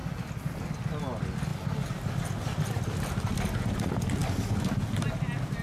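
Hoofbeats of two racehorses galloping on a dirt track: a rapid, dense drumming of hooves that grows a little louder past the middle as they go by.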